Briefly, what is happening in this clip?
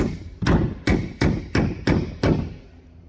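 Hammer driving nails through a corrugated PVC roofing sheet into the wooden frame beneath.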